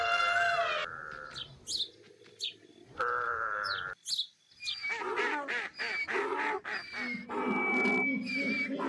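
A run of different animal calls, one after another. A long pitched call opens, short high chirps and a steady call follow, and from about halfway a dense stretch of overlapping cries runs on.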